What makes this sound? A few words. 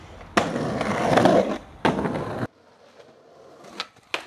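skateboard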